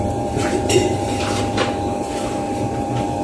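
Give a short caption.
Aluminium kadai of oil heating on a lit gas burner: a faint steady hum with a few light scattered ticks and clicks.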